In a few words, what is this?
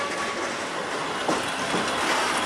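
freight train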